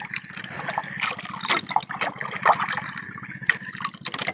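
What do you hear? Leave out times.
Water lapping and trickling against the hull of a small paddled outrigger boat, with irregular small clicks and knocks over a faint steady low hum.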